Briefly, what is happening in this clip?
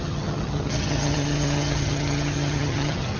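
Small engine of an amphibious ATV running as it drives through a shallow pond.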